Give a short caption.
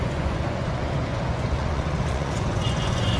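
Road traffic at a city intersection.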